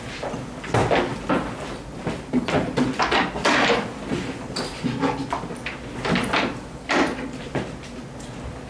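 Knocks and bumps of a guitar amplifier head being handled and set on a speaker cabinet, with a sharp knock about four seconds in and another about seven seconds in.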